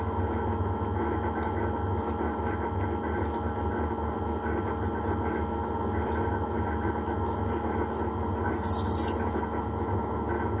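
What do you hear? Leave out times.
A steady background hum made of several constant tones.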